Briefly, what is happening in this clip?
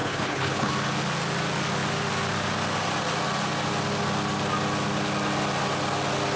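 60-inch zero-turn riding mower running steadily while mowing: a constant engine hum with a rushing noise from the cutting deck, the note shifting only slightly.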